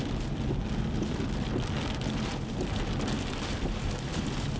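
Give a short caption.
Heavy rain hitting a moving car, heard from inside the cabin, with many small scattered drop hits over a steady low rumble of road and wind noise.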